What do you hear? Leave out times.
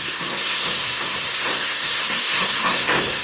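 Sliced onions sizzling in a frying pan over a gas burner, as they start to cook, with a steady hiss. They are stirred and turned with a utensil, which makes frequent scrapes and light clicks against the pan.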